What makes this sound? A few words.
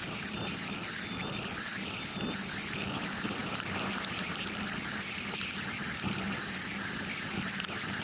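car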